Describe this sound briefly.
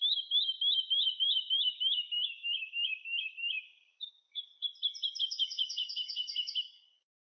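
A lark singing.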